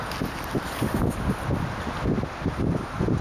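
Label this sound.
wind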